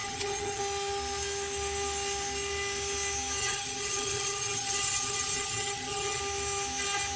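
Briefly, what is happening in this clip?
CNC wood router's spindle running with a steady whine while its small bit carves a relief pattern and a pocket into a wood panel, the cutting noise of the bit in the wood under the whine.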